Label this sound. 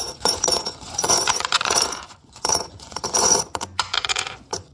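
gems in jar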